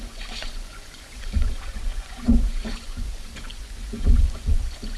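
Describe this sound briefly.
Kayak being paddled.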